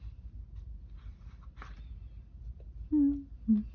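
Someone humming three short held notes, starting about three seconds in, the last one the longest and loudest. Before that, only faint ticks and rustles from paper being handled.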